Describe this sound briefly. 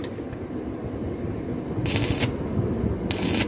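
Metal clinking and tapping as a small steel part is worked by hand at a vise and anvil: scattered single strikes.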